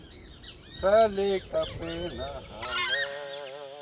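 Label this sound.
bird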